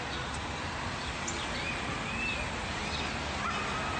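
Small birds chirping in scattered short, high calls over a steady low rumble.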